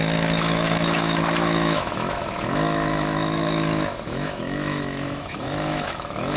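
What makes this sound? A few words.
moped engine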